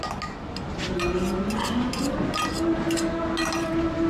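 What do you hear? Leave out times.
A spoon beating egg filling in a stainless steel mug.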